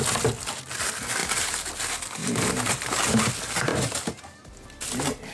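Plastic bags of frozen meat crinkling and crunching as a hand rummages through a freezer drawer, in a steady run of small crackles and rustles.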